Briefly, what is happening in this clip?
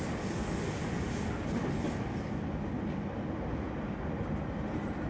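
Running noise heard inside a JR East E231 series 1000 electric commuter car in motion: a steady rumble of wheels on the rails.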